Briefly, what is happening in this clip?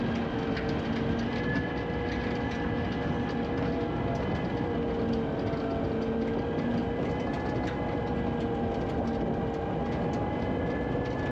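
Engine of a feed mixer truck running steadily as it drives along the feed bunk.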